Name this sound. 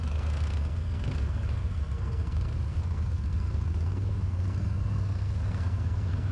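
ATV engine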